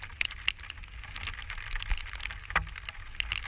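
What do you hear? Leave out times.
Rain and road spray pattering on a moving camera, with a constant low wind rumble and the hiss of wheels on wet pavement.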